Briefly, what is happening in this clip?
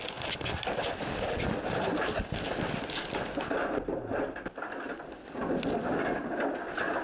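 A large plastic bag of empty bottles and cans being handled: steady rustling with irregular clinks and clatters of glass and aluminium, mixed with rubbing noise on the hidden camera's microphone.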